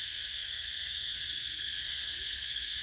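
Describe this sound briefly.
Cicadas singing in a steady, unbroken chorus, a dense high-pitched buzz.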